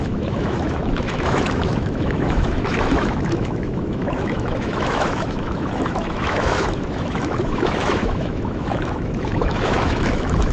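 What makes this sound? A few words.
water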